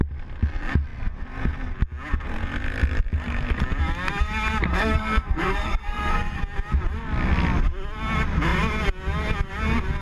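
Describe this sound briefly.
Motocross dirt bike engine heard up close from the rider's own bike, its pitch climbing and dropping again and again as the throttle opens, shuts and the gears change. Wind rumble on the microphone and knocks from the bumps run under it.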